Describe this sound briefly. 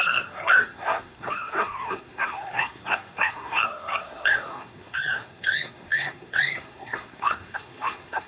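Cavalier King Charles spaniel puppies play-fighting, making a continuous stream of short high-pitched yips and squeals.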